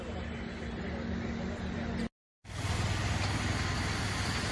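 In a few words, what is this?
traffic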